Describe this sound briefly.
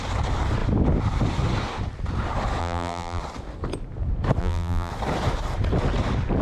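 Skis hissing and scraping over soft spring snow in repeated surges as the skier turns, with wind rushing over the microphone.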